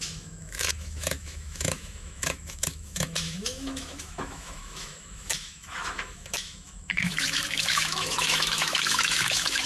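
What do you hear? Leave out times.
Kitchen scissors snipping the sharp spiny fins off a grouper, a series of separate sharp clicks.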